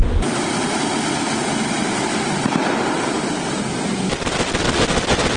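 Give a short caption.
Twin M240 7.62 mm machine guns on a boat mount firing long sustained bursts, a dense rapid rattle of shots.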